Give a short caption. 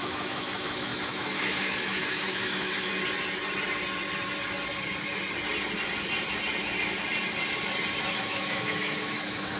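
CNC curve band saw running and cutting through a stack of wooden boards along a wavy line: a steady motor hum under the hiss of the blade in the wood. The higher cutting hiss grows louder and quieter several times during the cut.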